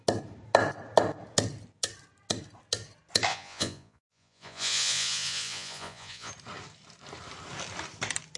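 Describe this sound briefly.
Wooden pestle pounding whole spices in a stone mortar.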